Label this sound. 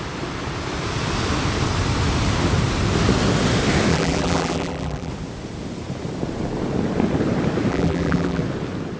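ocean waves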